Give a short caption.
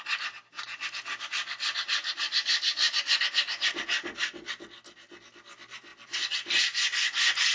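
Abrasive paper rubbed back and forth by hand along a wet, rusty steel sword blade, scrubbing off the rust.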